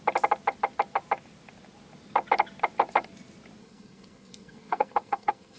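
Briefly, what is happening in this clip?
Baby long-tailed macaque calling in quick runs of short, squeaky pulses, four runs of chattering squeaks with short pauses between them.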